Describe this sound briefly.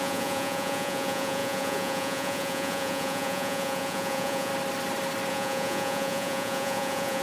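Twin-spindle abaca decorticating machine running steadily, a constant mechanical hum with two steady tones over a broad rushing noise, as abaca stalks are pulled through its spinning spindles to strip out the fiber.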